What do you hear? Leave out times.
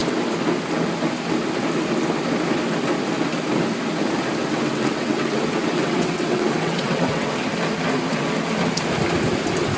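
Steady rain pouring down and splashing on surfaces: a dense, even hiss of drops.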